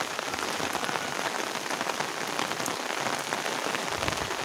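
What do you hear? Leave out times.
Steady rain falling, a dense patter of drops on wet paving and foliage.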